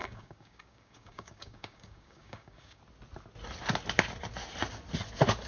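Cardboard shipping box being handled and opened: scattered light clicks and scrapes at first, then a busier stretch of rustling, scraping and sharp knocks in the last couple of seconds.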